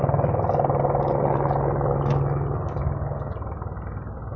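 Helicopter in flight: a steady low drone that fades over the second half.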